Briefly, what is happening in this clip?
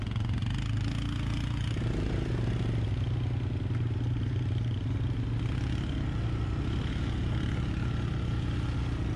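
Honda FourTrax Recon ATV's single-cylinder four-stroke engine running steadily while riding a dirt trail.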